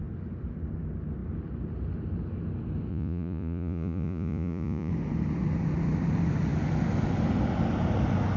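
Boeing 737 jet engines at takeoff power, heard from afar during the takeoff roll: a steady rumble that grows gradually louder and brighter as the plane comes toward the listener.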